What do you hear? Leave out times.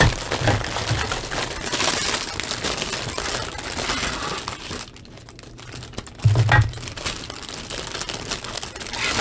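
Hard plastic panels knocked and shifted on a table a couple of times.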